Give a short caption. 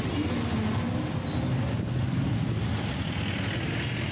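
Motorcycle engine and road noise while riding slowly through town traffic, with several short vehicle horn toots from the traffic around it.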